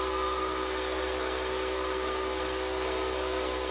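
Air compressor motor running with a steady, even hum.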